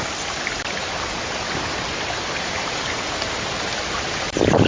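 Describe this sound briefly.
A steady stream rush.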